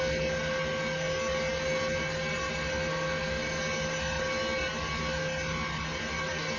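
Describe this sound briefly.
A desktop computer running: a steady whirring hum from its fans and drives, with a constant whine held throughout.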